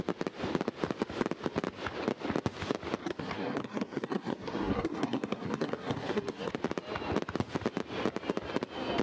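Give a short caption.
Fireworks going off.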